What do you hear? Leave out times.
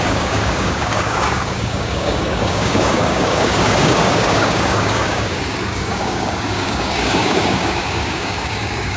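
Small waves breaking and washing up on a sandy beach: a steady rush of surf that swells and eases.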